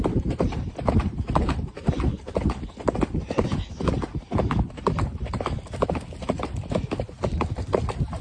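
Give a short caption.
A ridden horse's hoofbeats on a dirt trail, a rapid, continuous run of strikes at a quick gait.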